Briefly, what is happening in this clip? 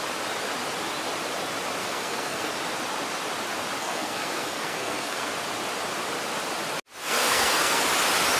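Water of a twin waterfall, two streams plunging into one pool, making a steady rushing roar.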